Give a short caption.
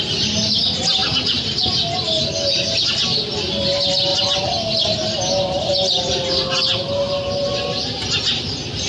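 Small birds chirping continuously, many short high calls overlapping, with a faint wavering tone underneath.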